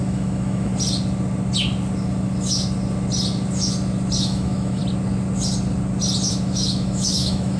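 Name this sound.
bird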